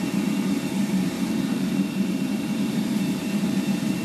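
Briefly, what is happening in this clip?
Belt grinder running, its abrasive belt grinding a steel sword blade with a steady hiss and motor hum.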